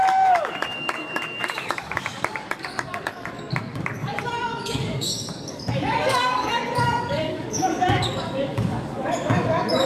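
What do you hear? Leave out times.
Basketball being dribbled and bounced on a hardwood gym floor, with players and spectators shouting and calling out throughout, echoing in a large gym.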